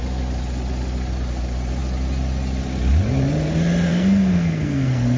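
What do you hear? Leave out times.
Car engine idling with a steady low hum.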